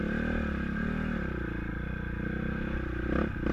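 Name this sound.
dirt bike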